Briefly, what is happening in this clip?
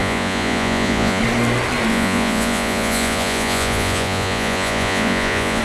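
Shark upright vacuum cleaner running on a carpet mat.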